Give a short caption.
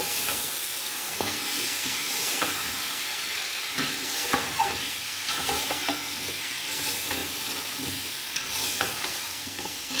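Onions, green chillies and whole spices sizzling in oil in a stainless-steel pot, stirred with a wooden spoon that scrapes and knocks against the pot.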